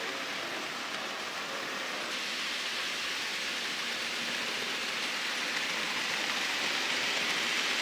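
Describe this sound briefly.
Hornby and Bachmann OO gauge model trains running round a layout.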